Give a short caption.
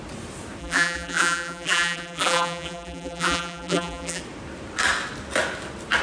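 Close-up eating sounds.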